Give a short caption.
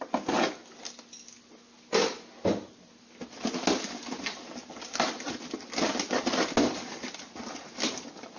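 A cardboard parcel being opened by hand: packing tape is pulled and torn off the box and the cardboard is handled.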